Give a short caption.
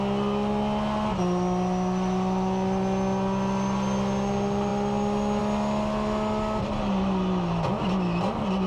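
Porsche 996 GT3 RSR's naturally aspirated flat-six racing engine heard from inside the cockpit under hard acceleration. The revs climb and drop through the gear changes, with several sudden jumps up in pitch where it shifts down for corners. A thin high whine rides above the engine note.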